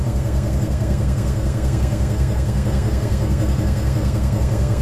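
Railway diesel engine idling: a steady low rumble with a quick, even throb.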